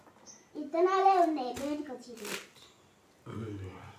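A person's voice in a drawn-out, wavering call about a second in. Short rustling, crackling handling noises follow as hands pull apart sticky jackfruit flesh.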